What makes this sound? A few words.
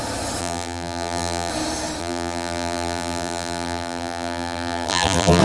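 motorcycle engine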